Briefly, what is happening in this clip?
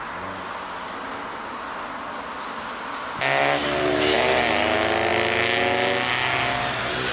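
Tuned cars' engines pulling away.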